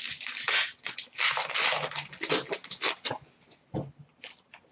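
Hockey card pack wrapper crinkling and tearing as it is torn open, in quick crackly bursts. After about three and a half seconds it gives way to a few faint clicks of cards being slid through by hand.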